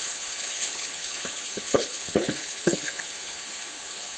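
Chicken and vegetables sizzling in hot oil in a cast-iron kazan, with a metal slotted skimmer knocking against the pot several times about two seconds in as the food is stirred.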